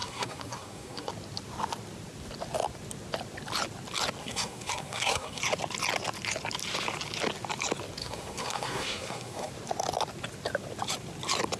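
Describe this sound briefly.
English setter chewing and crunching a raw carrot: irregular crisp bites and gnawing, with a few sharp, louder crunches spread through.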